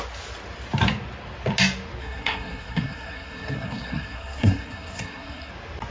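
Light plastic clicks and knocks as electric water-jug dispenser pumps are lifted off and seated onto the necks of water jugs, about eight in all. The sharpest knock comes about three-quarters of the way through.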